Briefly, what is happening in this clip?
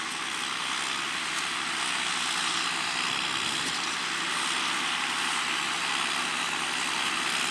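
John Deere 6620 and New Holland TM120 tractors ploughing, their six-cylinder diesel engines running steadily under load and growing louder as they come closer.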